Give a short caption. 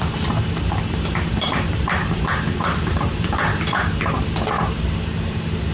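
A spoon stirring thick pancake batter in a glass bowl, clinking and scraping against the glass.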